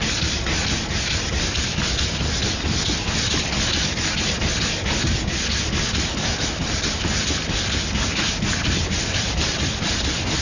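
600-grit wet sandpaper on a sanding-sponge block, rubbed by hand in quick, even back-and-forth strokes over the clear coat of a motorcycle gas tank: a steady, rhythmic hissing scrub. It is wet sanding to knock down orange peel and trash in the clear coat.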